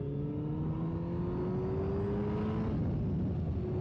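Yamaha Fazer 600's inline-four engine, fitted with a K&N air filter and a Micron aftermarket muffler, pulling under throttle while riding, its note rising steadily in pitch. About three seconds in the rising note stops and the engine sound drops back under wind and road noise.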